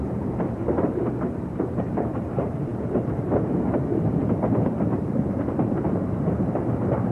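Freight cars rolling past close by: steel wheels clicking and knocking over the rail joints several times a second over a steady rumble.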